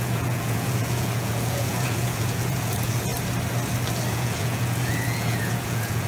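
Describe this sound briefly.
Lo mein, vegetables and shrimp sizzling on a hot flat-top hibachi griddle as a cook works them with metal spatulas: a steady hiss over a steady low hum.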